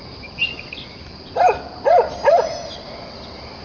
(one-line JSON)
{"title": "水上, 桃米里埔里鎮 - Dogs barking and birds sound", "date": "2016-04-21 06:07:00", "description": "Dogs barking and birds sound\nZoom H2n MS+XY", "latitude": "23.94", "longitude": "120.92", "altitude": "564", "timezone": "Asia/Taipei"}